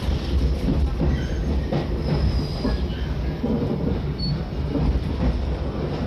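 Passenger coach of a diesel-locomotive-hauled train running along the track: a steady low rumble with irregular knocks from the wheels and rail joints, and a couple of brief, faint high wheel squeals around the middle.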